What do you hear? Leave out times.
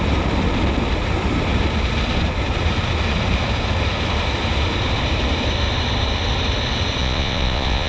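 Loud, steady wind rush on the camera's microphone in skydiving freefall, with heavy low buffeting.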